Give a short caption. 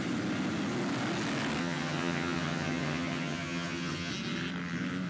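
Motocross bikes on a dirt track: single bikes revving past with their pitch rising and falling.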